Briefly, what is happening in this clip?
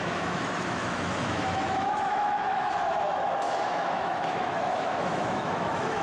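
Ice hockey rink ambience during a game.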